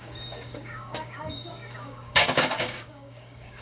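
A short, loud rattle of kitchen items being handled, lasting about half a second, a little past the middle, over a steady low hum.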